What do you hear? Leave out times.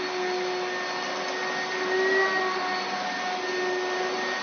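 Upright vacuum cleaner running on carpet and picking up loose debris. Its motor hums steadily, with the pitch wavering slightly as it is pushed back and forth, and a few short clicks as grit goes up the nozzle.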